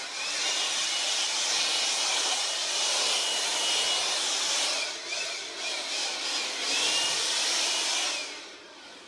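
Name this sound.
leaf blower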